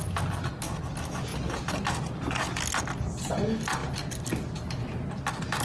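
Irregular small clicks and rattles of hand tools and wire being worked quickly on a tabletop.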